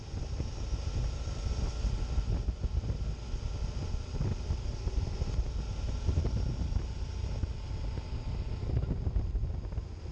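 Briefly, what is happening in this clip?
Wind buffeting the microphone over a Suzuki DL 650 V-Strom's 645 cc V-twin engine running along at road speed, the engine note rising and falling faintly beneath the wind noise.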